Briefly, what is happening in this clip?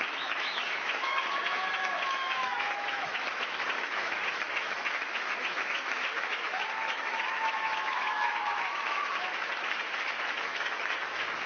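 Theatre audience applauding steadily, with a few voices calling out over the clapping.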